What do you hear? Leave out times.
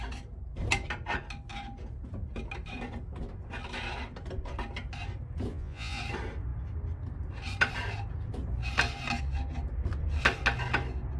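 Metal engine parts and hand tools clinking, knocking and scraping against each other in irregular strokes, some with a brief metallic ring.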